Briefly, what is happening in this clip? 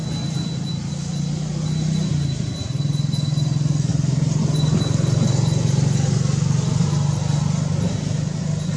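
A steady low engine hum, like a motor running at idle.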